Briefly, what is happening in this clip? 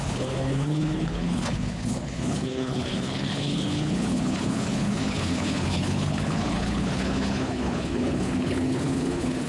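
Race car engines, an Alfa Romeo 145 Cup among them, running and revving as the cars pull away, the engine pitch rising and falling.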